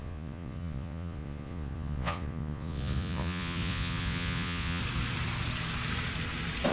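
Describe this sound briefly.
Cubed pork going into a very hot frying pan: a few sharp utensil clicks.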